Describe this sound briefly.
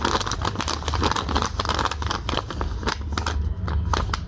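Sheets of a homemade paper blind bag rustling and crinkling as they are handled, flipped and unfolded by hand, with dense crackling throughout.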